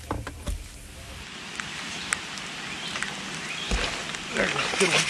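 Light rain hiss with scattered drops ticking on the camera, a single low thump about three and a half seconds in, and a faint voice near the end.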